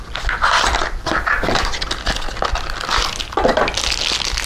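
Thin plastic packaging crinkling and rustling in the hands as a small practice scanning model is unwrapped, in short irregular crackles.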